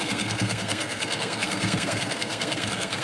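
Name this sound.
sewing machine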